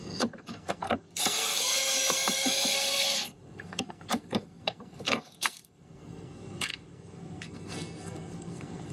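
Cordless impact driver running for about two seconds, backing out a screw on a generator's battery compartment cover. Sharp clicks and knocks follow as the cover is handled and taken off.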